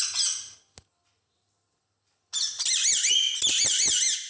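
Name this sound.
parrot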